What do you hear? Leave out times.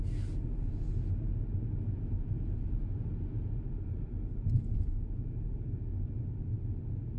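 Car interior noise while driving: a steady low rumble of engine and tyres on the road, heard from inside the cabin, with a few faint clicks.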